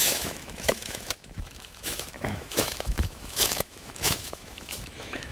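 Footsteps crunching and rustling through dry leaf litter on a forest trail, a step roughly every three-quarters of a second.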